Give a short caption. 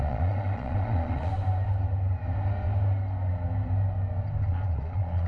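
Ford Escort Mk2 Cosworth race car's engine heard from inside the cabin at racing speed, its revs rising and falling as it accelerates and shifts.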